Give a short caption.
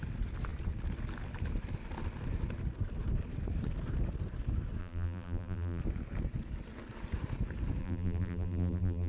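Wind rushing over an action camera's microphone on a moving Orbea Laufey hardtail mountain bike, with the rumble of its tyres rolling over a rocky dirt trail and many small rattling clicks from the bike over the bumps.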